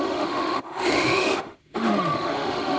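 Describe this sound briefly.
Brushless 2300kv motor and gear transmission of a 1/10-scale SCX10-based RC crawler whirring in about five short throttle bursts, each cutting off abruptly, with quiet gaps between.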